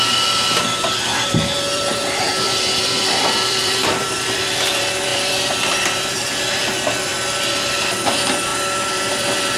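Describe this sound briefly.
Roomba robot vacuum running on carpet: a steady motor and brush whir with a thin high whine over it. A few short sharp knocks come through.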